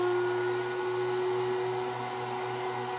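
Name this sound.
thickness planer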